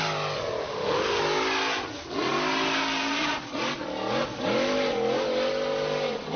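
Formula Offroad buggy's engine revving hard up a steep gravel hill climb, the revs dropping and surging back up about four times as the throttle is worked, with its spinning tyres throwing gravel.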